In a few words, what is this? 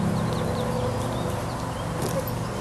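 mattress landing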